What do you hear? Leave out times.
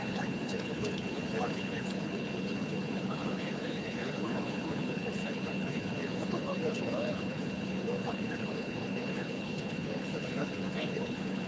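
Cabin noise of an Embraer 170 taxiing, its General Electric CF34-8E turbofans at low power.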